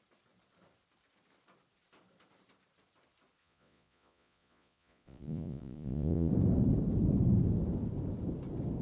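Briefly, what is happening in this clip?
Knife slicing red chili peppers on a plastic cutting board, faint light taps.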